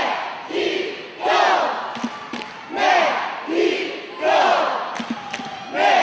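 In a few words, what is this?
cheer squad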